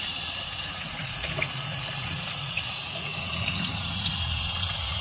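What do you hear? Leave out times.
Tap water running steadily from a faucet into a sink, splashing over a striped bass as it is rinsed by hand.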